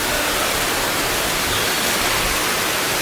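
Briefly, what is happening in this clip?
A steady hiss of background noise with irregular low rumbles coming and going; no one speaks.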